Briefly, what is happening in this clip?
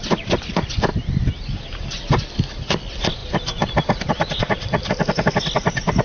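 A blade chopping onion on a wooden cutting board: a few slow strikes.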